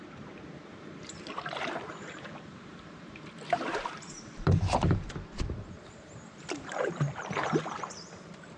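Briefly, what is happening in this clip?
Canoe paddle strokes in calm water.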